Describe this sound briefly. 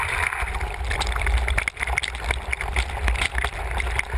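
River water rushing and splashing over a GoPro in its waterproof housing, mounted at the surface on a river surfboard. Spray and droplets crackle against the housing over a low rumble of churning water.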